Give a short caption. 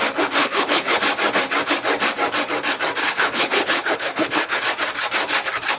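Fine-toothed hand saw.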